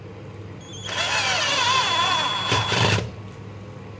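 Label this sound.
cordless drill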